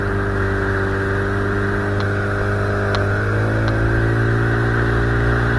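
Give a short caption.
Small outboard motor driving an inflatable boat, running steadily.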